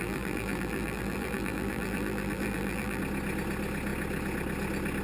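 New Holland Boomer 35 compact tractor's diesel engine idling steadily at an even pitch.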